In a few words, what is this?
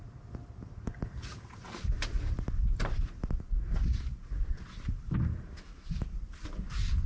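footsteps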